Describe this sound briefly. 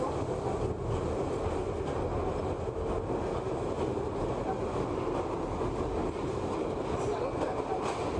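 R62A subway train running through a tunnel, heard from the front window: a steady rumble of steel wheels on rail, with scattered clicks over rail joints.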